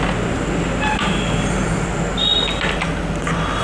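A few faint, separate computer keyboard keystrokes over a low steady hiss, as a short word is typed.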